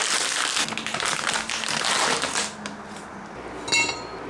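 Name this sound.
plastic bag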